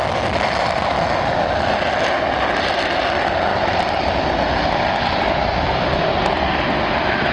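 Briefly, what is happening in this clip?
Panavia Tornado's twin RB199 turbofans running at full power with afterburners lit during the take-off roll.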